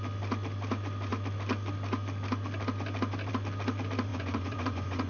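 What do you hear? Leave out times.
Industrial sewing machine stitching slowly, a zip onto cushion fabric.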